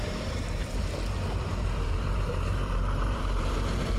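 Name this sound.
truck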